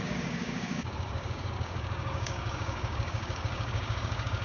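Yamaha NVX 155 scooter's single-cylinder engine, fitted with an MSD Blaster SS ignition coil, dropping back from a higher speed to idle about a second in, then idling with an uneven, pulsing beat. A sharp click comes partway through.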